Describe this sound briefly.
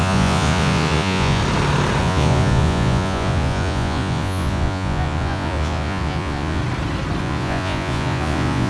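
Engines of police pickup trucks and a utility truck running at low speed in a slow convoy, with street traffic noise and indistinct voices.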